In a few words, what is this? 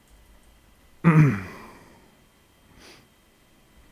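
sigh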